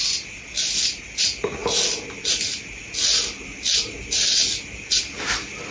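A straight razor scraping stubble on lathered skin in short, separate strokes, about two a second.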